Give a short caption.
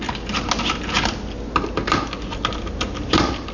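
A small screwdriver working the screws out of a Toshiba Satellite L645D laptop's bottom case, making irregular runs of light, sharp clicks and ticks.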